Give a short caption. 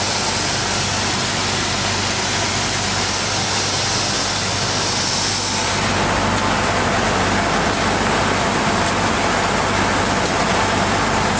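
Industrial wide-belt sanding machine running steadily, with a constant hiss and hum as a poplar snowboard core is fed through on its conveyor belt.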